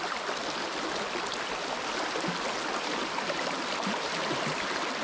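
River water rushing steadily through a shallow riffle over stones, with a few faint ticks in the flow.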